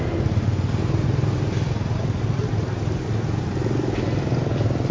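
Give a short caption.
A motor vehicle engine, likely a motorcycle, running steadily.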